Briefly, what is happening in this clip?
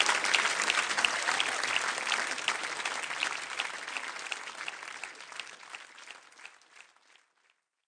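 Audience applauding, with a few short high gliding calls over the clapping.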